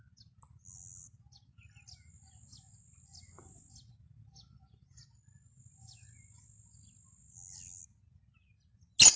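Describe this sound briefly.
Black francolin calling.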